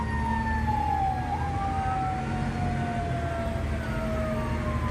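Fire engine sirens heard from inside the cab while responding: one siren tone falls slowly and steadily in pitch throughout, while a second siren sweeps down and back up twice. The truck's engine runs underneath.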